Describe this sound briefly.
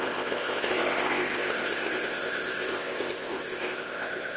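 Makita XCU03 36-volt brushless cordless chainsaw cutting through a tree stump. A steady electric-motor whine with chain-and-wood noise, its pitch sagging and recovering as the bar is pressed into the cut.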